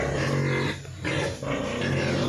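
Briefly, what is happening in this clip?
Young three-way crossbred gilt (Pietrain × Landrace × Large White) grunting in irregular bursts.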